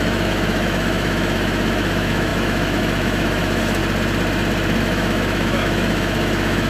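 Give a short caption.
Kubota L3301 tractor's three-cylinder diesel engine idling steadily.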